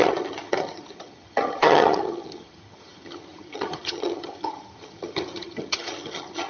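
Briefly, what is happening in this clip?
Handling knocks and clatters as a wet Samsung phone is lifted out of a glass jar of water and set down on a hard surface.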